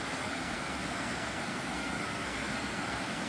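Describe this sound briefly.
Steady, even rush of water pouring over a reservoir's spillway as the dam overflows.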